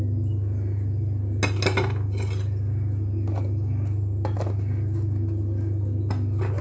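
Scattered clinks and taps of glass kitchenware, spice jars and a glass baking dish, as spices are handled. There is a quick cluster of about three a little over a second in and a sharp one near the end, over a steady low hum.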